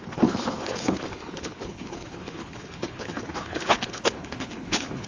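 A hooked bass being reeled in to a fishing kayak: scattered clicks and knocks from the reel and gear, a small cluster of them near the end, over faint water noise.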